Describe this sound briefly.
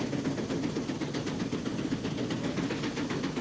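Steam traction engine running, with a fast, even exhaust beat over a steady mechanical clatter and hiss of steam.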